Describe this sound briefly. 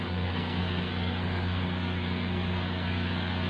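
Fishing boat's diesel engine running steadily with a deep, even hum.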